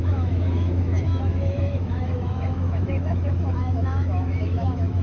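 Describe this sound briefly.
Tour boat's engine running with a steady low drone as the boat moves across the harbour, with people talking over it.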